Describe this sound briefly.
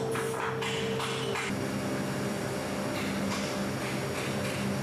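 2007 Haas VF-6/40 vertical machining center running with a steady multi-tone hum, with repeated clicks and knocks from its side-mount tool changer swapping tools at the spindle.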